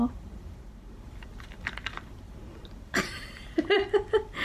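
A held sung note ends just after the start. It is followed by a quiet stretch with a few faint clicks, then brief bursts of voice and a short laugh-like vocal sound near the end.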